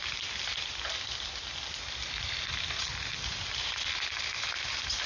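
Bicycle tyres rolling over a gravel dirt path: a faint, irregular crackle of grit and small stones, with a low rumble underneath.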